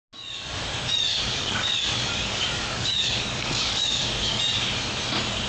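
A large flock of blackbirds calling, with short squeaky calls that fall in pitch about once a second over a faint steady low hum.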